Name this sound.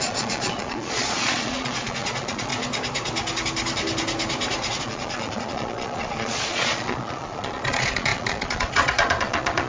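marker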